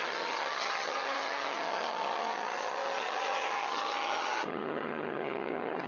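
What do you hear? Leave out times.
Race car engine revving up.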